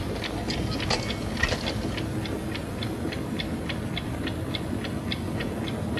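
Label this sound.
clock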